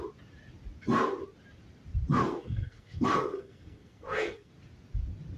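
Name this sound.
exhalation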